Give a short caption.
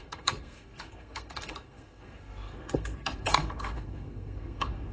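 Irregular light clicks and scrapes of a grip accessory being fitted and slid onto an airsoft M4's handguard rail, coming in short clusters.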